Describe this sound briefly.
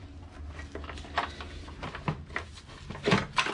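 A 2G DSM's brake booster and master cylinder being worked loose and lifted out of the engine bay: irregular knocks, clicks and scrapes of the unit against the surrounding lines and parts.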